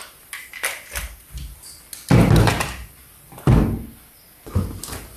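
Plastic clicks and knocks of two retractable dog leashes being handled, then two heavier thumps, about a second and a half apart, as things are set down on a shelf, and a lighter knock near the end.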